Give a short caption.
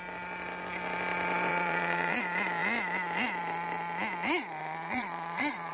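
Tamiya Nitrage 5.2R's FR-32FX 5.2cc nitro engine revving, its pitch rising and falling again and again.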